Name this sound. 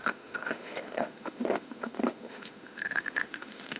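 cat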